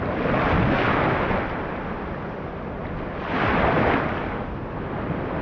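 Small waves washing in shallow water over a sandy reef flat, swelling twice, with wind rumbling on the microphone.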